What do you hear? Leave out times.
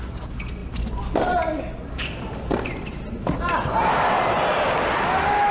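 A tennis rally on a hard court.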